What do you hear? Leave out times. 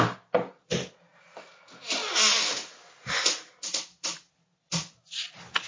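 A smartphone and pen handled on a wooden table.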